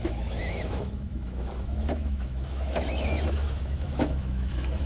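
Scale RC crawler trucks climbing over boulders: their electric motors whine up and down in pitch with the throttle, with a few sharp knocks as the tyres and chassis strike the rock. A steady low hum runs underneath.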